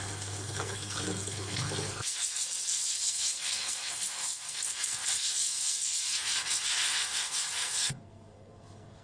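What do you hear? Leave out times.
Scratchy rubbing on the hot-oxide blackened steel blade. It comes in two stretches.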